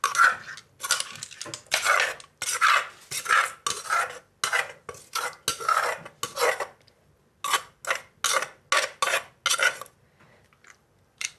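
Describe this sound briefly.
Utensils clinking and scraping against dishes in a quick, irregular run of strokes, as som tam is dished up for serving.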